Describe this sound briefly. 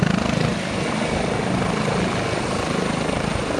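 Helicopter coming in to land: its rotor and engine run steadily as it descends and hovers low.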